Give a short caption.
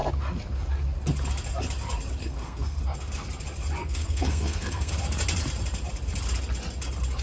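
Dogs panting and shifting about in grass, over a steady low rumble.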